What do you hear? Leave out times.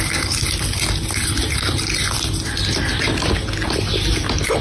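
Cats chewing and biting at cat grass: faint, irregular crunchy clicks over a low steady hum.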